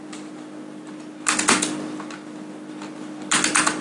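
Computer keyboard being typed on in two quick bursts of a few keystrokes, about one and a half seconds in and again near the end, over a faint steady hum.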